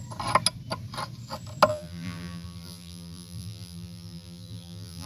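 A run of sharp metallic clicks and taps in the first two seconds, with one more near the end: a steel rod turning an improvised bolt-and-nut press that pushes a disc brake caliper piston back into its bore. A steady low rumble runs underneath.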